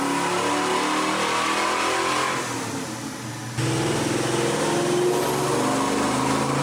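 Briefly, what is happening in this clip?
Ford Coyote 5.0 V8 (a Gen 1 F-150 engine) running on a chassis dyno, revving up under load and winding back down over several pulls.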